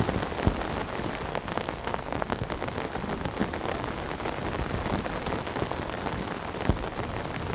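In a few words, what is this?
rain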